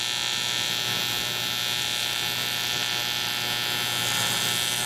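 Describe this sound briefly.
AC TIG welding arc buzzing steadily on the cracked aluminium case of a 1947 Harley-Davidson knucklehead engine.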